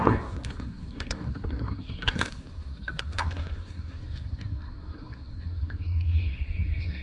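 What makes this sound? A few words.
water splash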